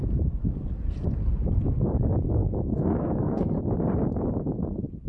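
Wind buffeting the microphone, a loud uneven rumble that drops away briefly near the end.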